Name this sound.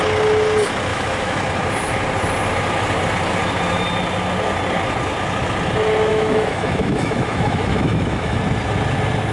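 road traffic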